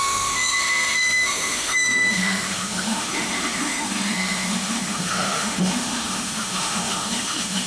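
Bathroom tap running into a sink, with a soft knock about five and a half seconds in.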